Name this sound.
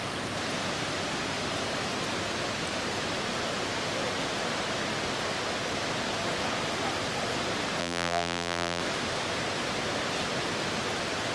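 ambient noise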